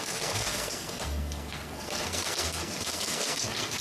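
Plastic packaging bag crinkling and rustling as it is opened by hand, with irregular crackles throughout.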